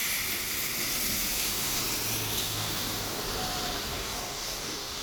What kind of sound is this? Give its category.
Sound effects > Vehicles